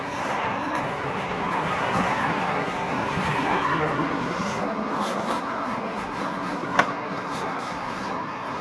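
Steady traffic noise on a town street, with a short sharp click about seven seconds in.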